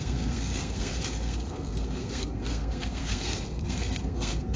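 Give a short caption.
Thin plastic bag crinkling and crackling in short, irregular handfuls as it is worked over an ultrasound probe, over a steady low hum.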